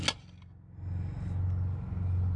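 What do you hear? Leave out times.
Lawn mower engine running steadily.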